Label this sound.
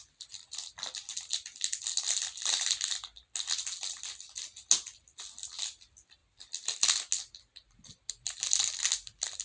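packaging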